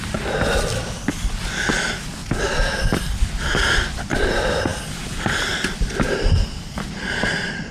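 A hiker breathing hard while climbing a steep trail: heavy breaths about once a second, with footsteps striking gravel and rock between them.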